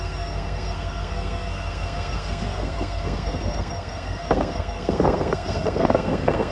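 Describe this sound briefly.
Union Pacific SD70ACe diesel-electric locomotive's EMD 710 two-stroke V16 engine running close by, a steady, loud drone with an even pulsing beat.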